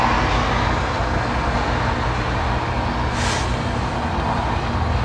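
Steady low rumble and hum of background noise, with a short breathy hiss about three seconds in.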